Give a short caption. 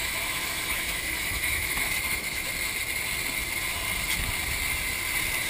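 Steady low rumble and hiss of a boat at sea, with wind on the microphone and a few faint clicks.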